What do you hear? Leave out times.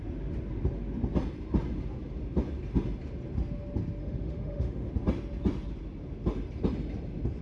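Passenger coaches of a departing train rolling past, with a steady rumble and the wheels clacking irregularly over the rail joints.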